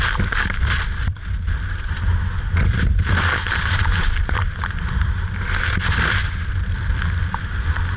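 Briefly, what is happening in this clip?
Wind buffeting the camera's microphone in a loud, steady low rumble while a rider descends through deep powder snow, with repeated bursts of hissing snow spray at the turns.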